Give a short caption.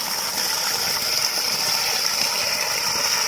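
Irrigation water gushing from a pipe into a field channel: a steady rushing splash.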